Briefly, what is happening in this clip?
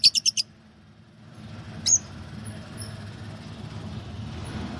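Lovebirds calling.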